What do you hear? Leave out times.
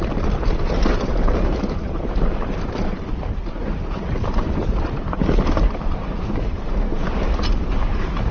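Wind buffeting the action camera's microphone while riding: a dense rumbling noise with scattered clicks and rattles.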